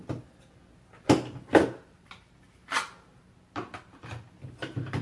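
Hard clacks and knocks of a pistol and a kydex holster being handled: two sharp ones close together about one and a half seconds in, a third about a second later, then lighter taps and rustling.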